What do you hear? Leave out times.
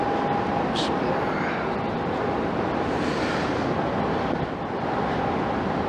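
Steady rushing background noise of a large stone-and-plaster mosque hall.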